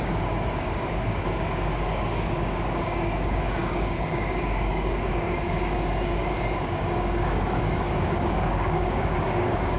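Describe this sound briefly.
Alstom Metropolis C830 metro train heard from inside the car as it runs through a tunnel: a steady, even rumble of wheels on rails with a few held tones over it.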